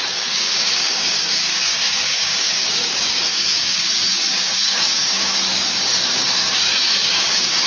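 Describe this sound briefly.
Steam cleaner nozzle spraying a jet of steam onto a car engine.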